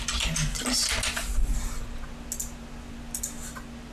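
Computer keyboard keystrokes and mouse clicks: a quick flurry of clicks in the first two seconds, then a few scattered clicks.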